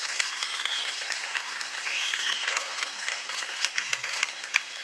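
Audience applauding in a theatre, many hands clapping.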